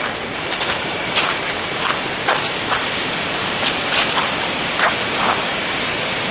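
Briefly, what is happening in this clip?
Footsteps on a dirt and leaf-litter trail: a few scattered soft crunches and sharp clicks.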